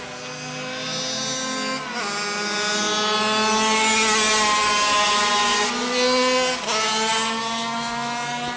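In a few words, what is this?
motorcycle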